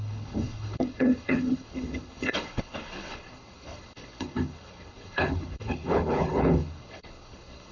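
Metal parts of a bench grinder knocking and clicking together as the motor shaft and bearing end-cap housing are fitted during reassembly. It is a series of separate sharp taps, the loudest about two seconds in, then a quick run of clicks near the end.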